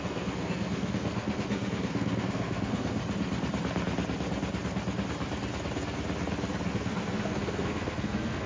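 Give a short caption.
Helicopter hovering overhead with a slung load.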